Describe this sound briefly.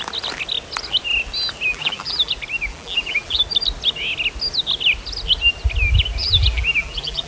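Songbirds singing, a dense run of quick chirps and trilled notes throughout.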